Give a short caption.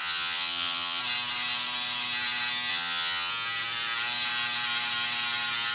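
Mini linear electric sander pen buzzing at full speed.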